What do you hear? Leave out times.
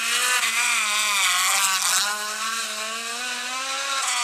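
Rally car engines at full throttle through a bend, revving up and dropping back again and again with gear changes and lifts.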